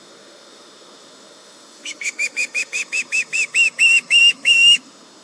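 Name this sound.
osprey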